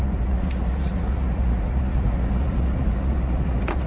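2016 Chevrolet Corvette Stingray's 6.2-litre LT1 V8 idling steadily, heard from inside the cabin. Two quick clicks come near the end.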